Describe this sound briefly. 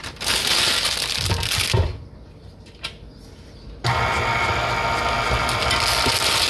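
Package rustling and light knocks as dry yellow cake mix is tipped into the bowl.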